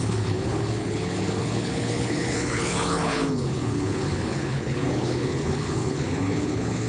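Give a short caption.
Several dirt-track limited modified race cars running laps together, their engines rising and falling in pitch again and again as they accelerate off the turns, back off and pass by.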